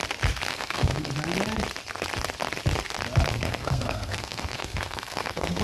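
Footsteps crunching on a loose, stony dirt path: an irregular run of sharp crunches and clicks of stones shifting underfoot, with a faint voice briefly twice.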